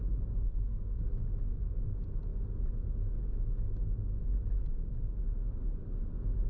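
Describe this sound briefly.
A car's road and engine noise heard from inside the cabin while driving: a steady low rumble.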